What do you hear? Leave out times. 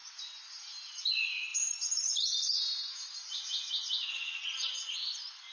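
Songbirds singing and chirping.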